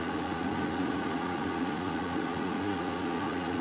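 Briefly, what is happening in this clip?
Gravity-feed spray gun hissing in many short bursts as it sprays paint, over the steady hum of a motor.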